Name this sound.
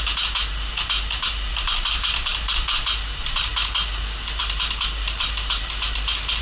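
computer keyboard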